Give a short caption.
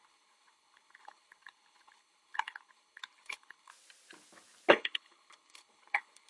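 Phillips screwdriver snugging down small bolts in a downrigger's swivel base plate.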